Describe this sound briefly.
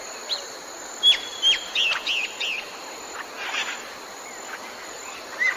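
Several birds calling.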